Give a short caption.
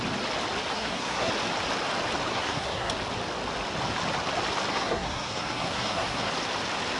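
Water rushing and splashing along the hull of a Jeanneau Sun Fast 3200 sailing yacht under way at about 13 km/h: a steady hiss that swells and eases as the bow meets the waves.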